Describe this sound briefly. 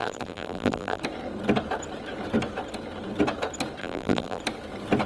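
W6 N 8000 computerised sewing machine running slowly on its button-sewing zigzag.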